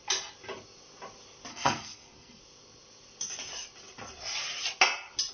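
Metal skimmer knocking and clinking against a metal cooking pot and roasting tray as boiled chicken pieces are lifted out of the broth: a few separate knocks, a brief scrape, then a quick run of clinks near the end.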